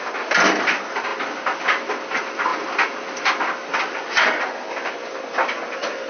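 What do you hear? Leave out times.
Clicks of a top-loading washing machine's control dial being turned.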